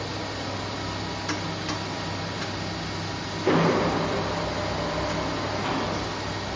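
Steady low hum from the idling embossing press. Two light clicks, then about four seconds in a sudden louder noisy rustle that fades over about two seconds as the cloth is handled on the press bed.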